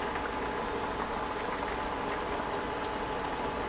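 Tomato broth with potatoes and chile strips simmering in a frying pan, its bubbles popping faintly in scattered small ticks, over a faint steady whine.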